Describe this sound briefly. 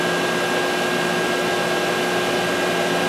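PMC 5VT20 CNC vertical machining center powered up and running: a steady whirring hum with a few constant tones while the Z axis is homed.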